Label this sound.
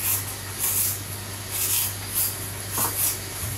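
apple peeling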